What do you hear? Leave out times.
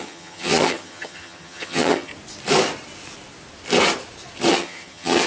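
Kitchen knife chopping a pile of fresh herb greens on a plastic cutting board.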